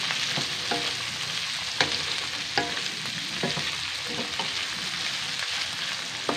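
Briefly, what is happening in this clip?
Strips of pork and liver sizzling in hot oil in a steel wok while being stirred with a wooden spatula: a steady frying hiss that slowly dies down, with scattered sharp clicks and taps of the spatula against the pan.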